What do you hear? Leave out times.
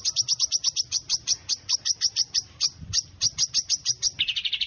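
Songbird singing long, fast rolling trills of rapidly repeated high, sharp notes.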